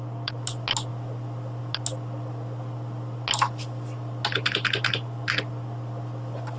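Sharp clicks of a computer mouse and keyboard while the graphics card's fan-speed slider is being set: scattered single and double clicks, then a quick run of about eight clicks around four and a half seconds in, over a faint steady low hum.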